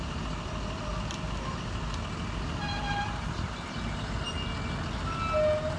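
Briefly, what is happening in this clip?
Crawler crane's diesel engine running steadily while it holds a concrete bridge beam in the air.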